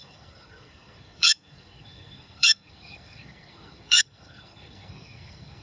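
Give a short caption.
Red-wattled lapwing calling.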